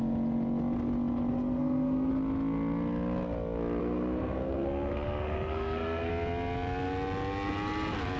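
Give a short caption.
Yamaha R1 inline-four sport bike engine at racing speed, heard on board with wind rush.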